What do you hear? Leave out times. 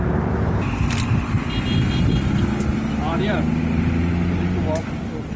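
Road traffic passing on a highway: car engines running and now and then pulling away with a rising pitch, over a steady background of road noise.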